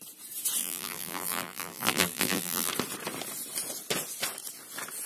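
Sheets of paper rustling and crackling as handwritten note pages are handled and turned, a dense run of crinkles that is loudest around the middle.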